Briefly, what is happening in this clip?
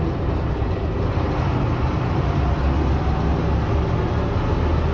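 Leyland 501 six-cylinder diesel engine of a Bristol VR double-decker bus running under way, heard from inside the upper deck along with road noise.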